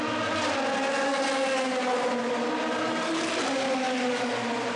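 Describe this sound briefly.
Race car engines running hard on track, loud and continuous.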